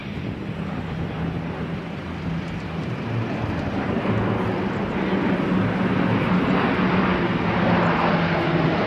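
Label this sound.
airplane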